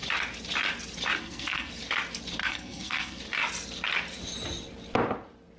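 Hand-twisted peppercorn grinder cracking pepper, about ten short grinding strokes at roughly two a second. Then a single sharp knock near the end.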